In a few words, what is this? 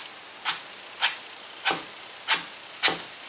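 chalk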